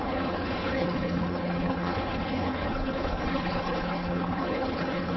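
A steady engine drone over a low rumble, with a few held tones that break off briefly twice.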